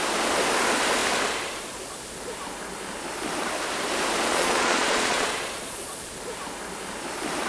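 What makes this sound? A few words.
ocean waves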